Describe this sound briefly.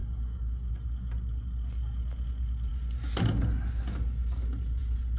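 Black ABS pipe being pushed down into a freshly cemented fitting.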